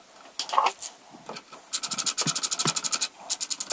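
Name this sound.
ratchet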